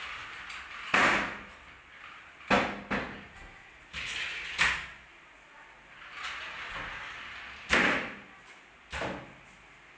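White laminated plywood wardrobe panels being slid by hand in their track. Each slide makes a rushing scrape and ends in a sharp knock as the panel hits its stop, about seven knocks in all.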